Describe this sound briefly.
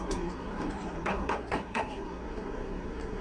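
Hand work with bamboo pieces and tools.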